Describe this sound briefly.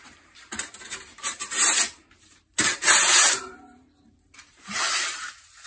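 A plastering trowel scraping as it presses sticky lime putty finish plaster thinly onto a hemp lime basecoat. There are several strokes of hissy rubbing.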